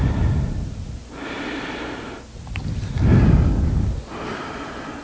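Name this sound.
breathing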